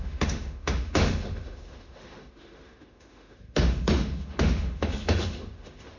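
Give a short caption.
Gloved punches landing on a hanging heavy punching bag: three quick combinations of four or five hard blows each.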